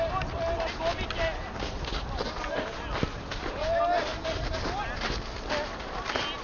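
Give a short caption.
Distant shouts and calls of footballers on the pitch during play, short scattered cries rather than continuous talk.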